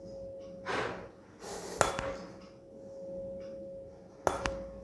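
A 512 Hz tuning fork struck with a rubber mallet, twice (about 2 seconds in and again near the end), ringing a steady pure tone over the mouth of a resonance-column tube. With the air column at 44 cm it is just off resonance, so the tone stays fairly quiet with no big boost.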